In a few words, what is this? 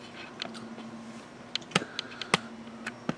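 clicks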